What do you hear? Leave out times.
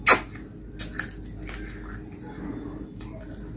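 Close-up eating sounds of a person chewing and biting food: soft chewing with scattered sharp crunches and clicks.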